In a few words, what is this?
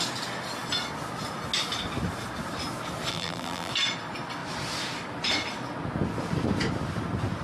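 tile cutter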